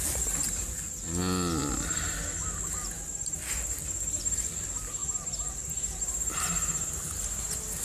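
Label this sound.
animal call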